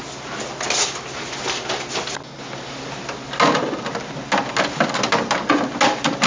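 A vinyl record being handled and set onto a retro tabletop record player: light rustling, then a sharp knock a little past the middle, followed by a run of small clicks and taps as the disc is laid on the platter.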